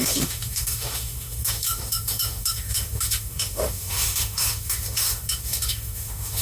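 Chopsticks and spoons tapping and clinking against ceramic rice bowls while eating, a scatter of small irregular clicks, some briefly ringing, over a steady low hum.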